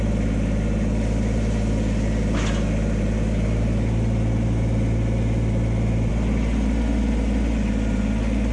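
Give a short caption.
Kubota compact tractor's diesel engine, freshly started, running steadily.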